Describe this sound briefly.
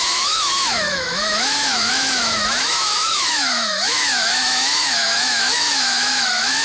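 FPV quadcopter's electric motors and propellers whining, the pitch wavering up and down with the throttle and dipping sharply a few times as the throttle is pulled back.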